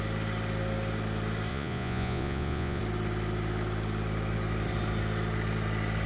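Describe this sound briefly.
Heavy diesel machine engine running steadily at a constant speed.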